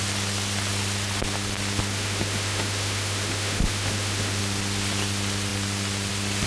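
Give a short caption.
Steady electrical hum with a constant hiss and a few sharp clicks and pops at irregular intervals. This is the background noise of a silent newsreel's transfer; nothing from the filmed scene is heard.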